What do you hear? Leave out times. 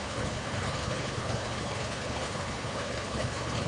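Boat engine running steadily under way while towing, with water rushing and splashing along a wooden hull.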